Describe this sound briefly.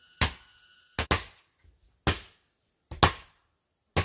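Lengths of thick bamboo pounded down on a damp earth floor to tamp it flat.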